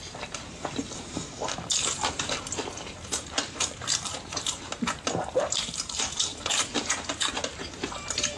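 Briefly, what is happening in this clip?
Close-up eating sounds.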